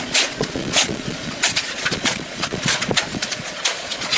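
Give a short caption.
Steel mason's trowel working cement mortar.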